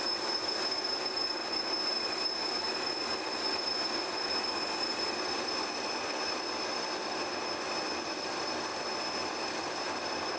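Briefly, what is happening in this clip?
Metal lathe running while a single-point tool takes a light 5-thou cut on the crown of a cast iron Durabar flat belt pulley.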